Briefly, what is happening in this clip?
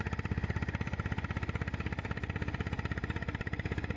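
Single-cylinder diesel engine of a farm cultivator running steadily with a fast knocking beat while it works through the paddy mud.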